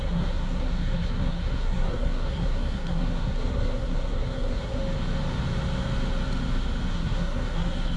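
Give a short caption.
Vehicle engine running steadily: a low rumble with a constant mid-pitched hum over it that fades and returns.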